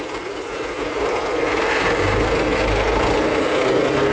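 Loaded dump truck's diesel engine running as the truck drives slowly past, growing louder with a low rumble from about two seconds in.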